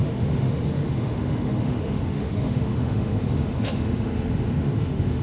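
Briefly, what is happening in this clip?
A steady low mechanical rumble, like an engine running.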